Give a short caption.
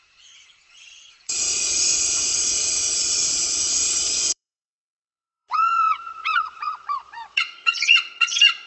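Several animal recordings in turn.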